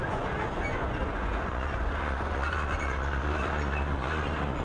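Road traffic, with a heavy truck's engine rumbling low and loudest through the middle.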